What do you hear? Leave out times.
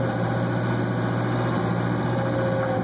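Gehl skid-steer loader's engine running steadily, with short whines as the hydraulics work the grapple claw.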